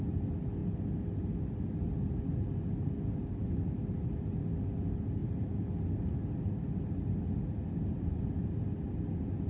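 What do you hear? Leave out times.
Cabin noise inside an Airbus A320 on approach, heard from a window seat over the wing: a steady low roar of airflow and its IAE V2527-A5 turbofan engines, with a constant hum running through it.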